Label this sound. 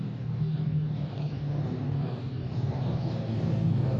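vehicle engine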